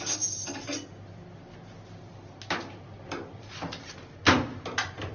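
A brief rustle, then five or six sharp clicks and knocks of hard plastic as a hand works at a front-loading washing machine's drain-filter cover flap, the loudest about four seconds in.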